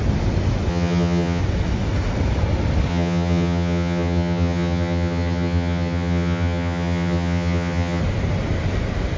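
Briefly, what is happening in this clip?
Rough sea surf breaking and washing against a concrete tetrapod breakwater, mixed with wind buffeting the microphone as a steady low rumble.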